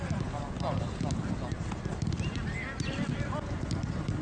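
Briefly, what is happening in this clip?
Football training ambience: irregular thuds of footballs being kicked and struck on artificial turf, with indistinct calls from players and coaches.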